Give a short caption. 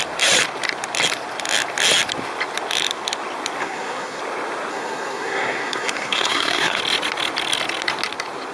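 Fishing reel ratcheting and clicking rapidly during the fight with a hooked coho salmon, the drag giving line as the fish runs, over the wash of the river.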